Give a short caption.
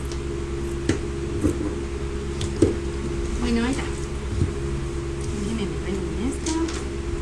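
Steady hum of an electric fan, with scattered clicks and knocks of scissors and fabric being handled on a wooden table.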